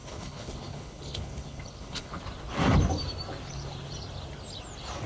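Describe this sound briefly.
Large OSB floor boards being shifted and pressed into place by hand: scattered knocks and scraping thuds.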